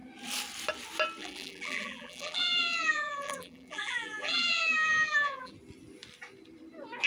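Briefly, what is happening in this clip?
Domestic cats meowing: three long meows, each falling in pitch.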